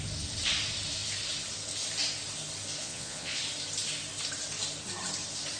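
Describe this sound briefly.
A shower running: a steady hiss of water spraying from an overhead shower head.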